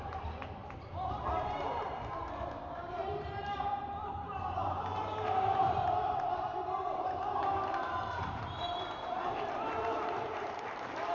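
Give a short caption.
Basketball bouncing on a wooden gym floor in a large hall, with players and spectators shouting.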